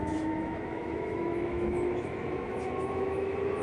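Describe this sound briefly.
Keisei 3400-series electric train pulling away from a station, heard from inside the carriage.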